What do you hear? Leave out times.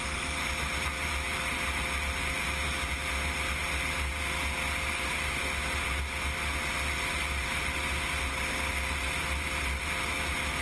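Cosmos flex-wing microlight trike's engine and propeller droning steadily in cruising flight, at an even, unchanging power.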